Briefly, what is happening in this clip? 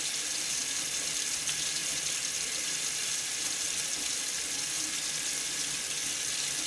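Tap water running steadily from a gooseneck faucet into a stainless steel sink during handwashing.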